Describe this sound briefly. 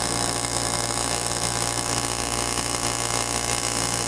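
AC TIG welding arc on thin aluminum from an Everlast PowerTIG 255 EXT set to 80 amps and 60 Hz AC frequency: a steady, loud buzz.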